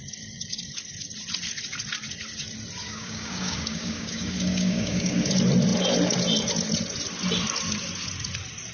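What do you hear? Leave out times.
Running water splashing over a paint brush and a stone surface as hands rub and rinse the bristles, with dripping and spattering.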